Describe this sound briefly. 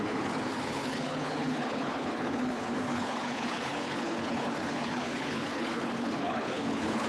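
Several dirt-track stock cars racing around the oval together, their engines running loud and steady.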